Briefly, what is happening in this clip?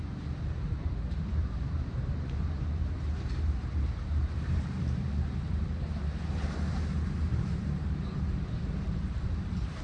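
Wind buffeting the camera's microphone: a loud, gusting low rumble that rises and falls throughout, with voices of people nearby underneath.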